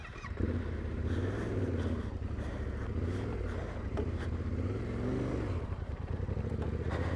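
Trail motorcycle engine under way off-road, its revs rising and falling repeatedly with the throttle, with scattered knocks and clatter.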